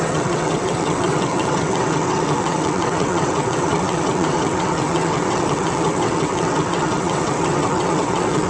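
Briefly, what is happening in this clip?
Napkin paper folding machine running: a steady, dense mechanical hum and rattle that grows gradually louder as the motor speed is turned up on its control panel.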